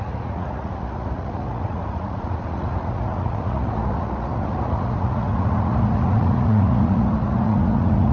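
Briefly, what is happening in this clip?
Motor vehicle engine humming at one steady low pitch and growing gradually louder, as it draws nearer, over a rushing background noise.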